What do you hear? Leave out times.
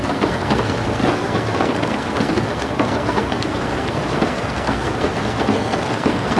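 Steady rain falling, an even rushing hiss with a few faint drips standing out.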